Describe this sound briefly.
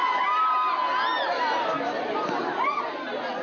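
Concert crowd in a hall, many overlapping voices chattering and calling out at once.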